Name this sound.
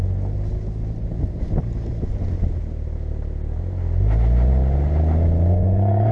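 car engine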